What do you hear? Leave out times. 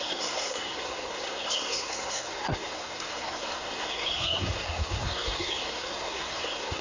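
Steady trickle of running water with scattered bird chirps. A few sharp clicks and knocks come through it.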